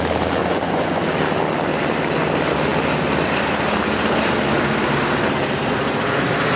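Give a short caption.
UH-60JA Black Hawk helicopter flying overhead, its twin turboshaft engines and rotor blades chopping.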